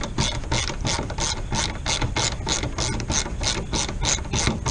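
Quarter-inch drive ratchet clicking steadily, about four clicks a second, as it is swung back and forth to back out a radiator mounting bolt.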